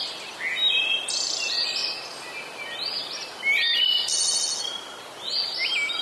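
Several birds calling in woodland, short high chirps and trills overlapping one another, over a faint steady hiss of outdoor ambience.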